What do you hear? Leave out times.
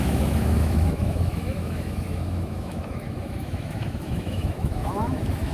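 Street traffic.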